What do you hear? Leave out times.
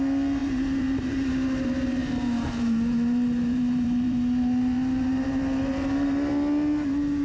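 BMW S1000RR inline-four sportbike engine heard from on board, pulled hard at high revs.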